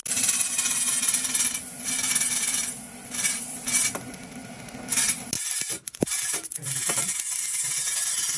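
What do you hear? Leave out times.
Coffee beans rattling and scraping around a metal frying pan as they are shaken and stirred over a gas flame while roasting.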